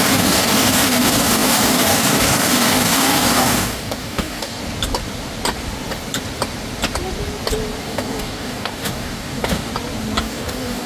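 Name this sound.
noise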